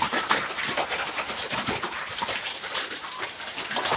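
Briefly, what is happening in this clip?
Heavy hail pelting a wet road and vehicles: a dense, steady clatter of small impacts over the hiss of pouring rain.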